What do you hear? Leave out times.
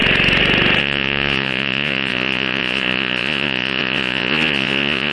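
OS 70 Surpass four-stroke glow (nitro) engine on a model plane running steadily at an unchanging speed, loud and even throughout.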